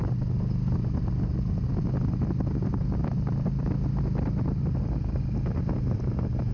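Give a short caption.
Motorcycle engine running steadily at road speed, with wind and road rush on the microphone.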